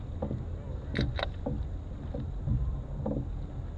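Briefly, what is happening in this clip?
Canoe being paddled on a calm river: soft paddle and water sounds over a low rumble.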